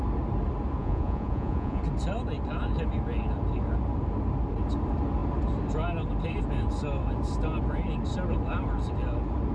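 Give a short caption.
Steady road and engine rumble inside a Ford Crown Victoria's cabin while it cruises at road speed, with a few faint steady tones over the rumble.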